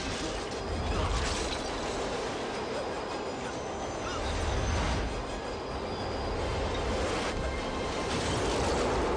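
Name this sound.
subway train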